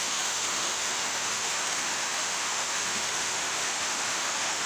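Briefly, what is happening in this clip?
Heavy rain falling steadily on a corrugated roof, with water pouring off the roof edge in streams.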